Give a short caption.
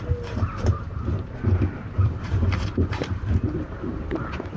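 A German giant rabbit chewing and crunching a piece of apple, with many short crisp bites, while birds call in the background.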